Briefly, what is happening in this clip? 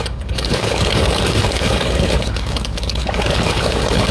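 River water sloshing and splashing around a wading angler's legs and a large fish he is holding. The noise swells and fades over the span, with faint indistinct voices at times.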